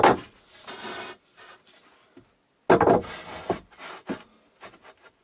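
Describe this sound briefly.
Large hollow 3D-printed plastic mold sections set down hard on a wooden floor and slid into place.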